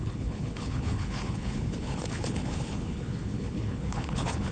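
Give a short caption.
Steady low rumble of wind on the microphone, with scattered light crackles and scrapes as hands work a charred grilled fish in its split bamboo skewer.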